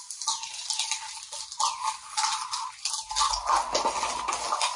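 Small snack pouch of Goldfish crackers crinkling and crackling as it is handled and pulled open by hand, with one sharp, loud tear of the bag about three and a half seconds in.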